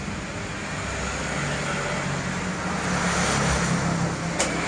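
Steady low engine hum of road traffic that swells a little in the middle, with a couple of short clicks near the end.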